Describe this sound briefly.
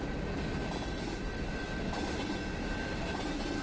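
Train cars rolling through a grade crossing: a steady rumble of wheels on rail with faint clicks over the rail joints and a thin, steady high-pitched wheel squeal above it.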